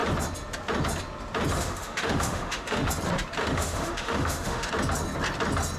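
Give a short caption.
Train running.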